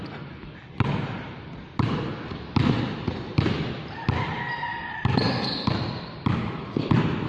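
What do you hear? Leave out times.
Basketball dribbled on a hard court floor.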